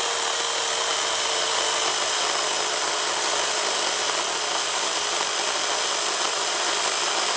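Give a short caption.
Stonecho battery-powered mini electric chainsaw running and cutting through tree branches: a steady motor whine that sags slightly in pitch while the chain is in the wood and rises again as it frees.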